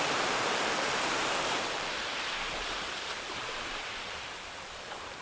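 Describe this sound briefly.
Sea surf washing onto the beach.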